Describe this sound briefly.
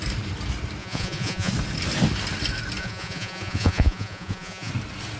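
OO gauge model train running on the layout.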